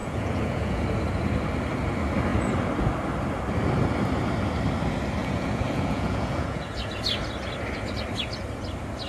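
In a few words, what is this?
balloon burner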